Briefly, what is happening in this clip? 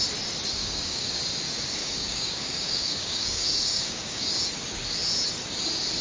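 Dry drawing stick scratching across sketchbook paper in short, irregular strokes: a faint hiss that comes and goes.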